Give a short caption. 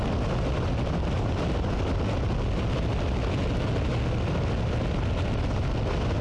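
Loud, steady wind rumble buffeting the microphone of a camera moving fast down a road, heaviest in the deep bass.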